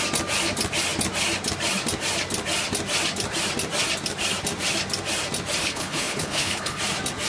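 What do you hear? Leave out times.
High-speed multi-head SMT pick-and-place machine running.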